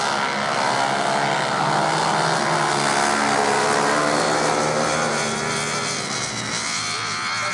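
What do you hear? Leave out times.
Several motorcycle engines revving hard together as a pack of off-road bikes races past on the sand.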